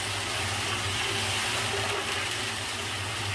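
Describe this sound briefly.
Drum concrete mixer running with a steady low hum while a wet mix of sand, aggregate and cement sloshes and churns inside the turning drum.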